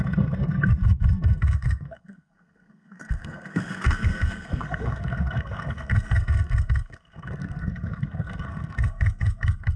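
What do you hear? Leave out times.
Muffled underwater noise heard while diving: a loud, pulsing low rumble of water moving around the submerged camera, with a steady higher hum over it. The sound cuts out briefly a few times.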